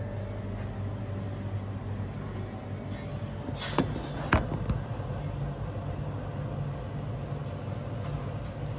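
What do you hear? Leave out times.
Steady low hum of kitchen machinery.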